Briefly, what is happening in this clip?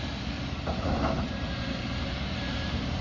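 JCB backhoe loader's diesel engine running and revving under load as it works earth. Several sharp knocks and clanks of the bucket and stones break through at irregular intervals.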